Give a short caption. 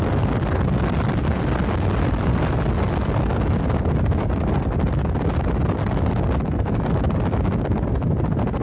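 Steady rush of wind on the microphone over the road noise of a car driving along.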